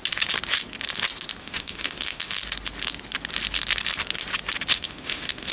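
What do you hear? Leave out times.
Long acrylic nails picking and scratching through hair at the scalp: a dense, fine, close-miked crackle of strands rubbing and nail tips scratching, with two recordings of the same picking layered together.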